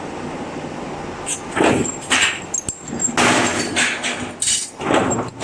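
Distribution box roll forming machine running with a steady hum. From about a second in comes a series of loud, rough bursts and knocks as its hydraulic and pneumatic punching station works, the loudest about three seconds in.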